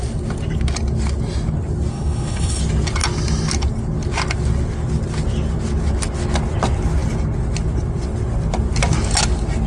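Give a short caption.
Hand tools clinking against metal while a wrench is worked on the fittings of a motorcycle oil pump: several sharp clinks at uneven intervals, two of them louder, over a steady low hum.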